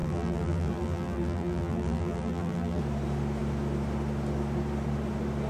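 A steady low hum of several fixed pitches under a faint hiss, unchanging throughout.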